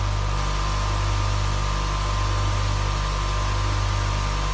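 Axminster Craft AC150BB bench polisher running steadily with its 150 mm polishing wheels spinning: a very quiet, even motor hum with a faint high whine over it, measured at about 58 decibels from a foot away.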